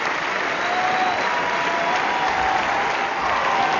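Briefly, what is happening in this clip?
Large audience applauding steadily, a dense even clapping.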